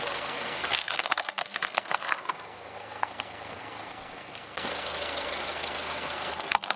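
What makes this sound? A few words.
toy crushing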